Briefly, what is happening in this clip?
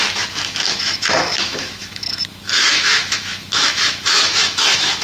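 Hacksaw sawing back and forth through pool-noodle foam in quick rasping strokes.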